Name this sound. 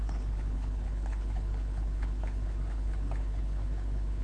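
hum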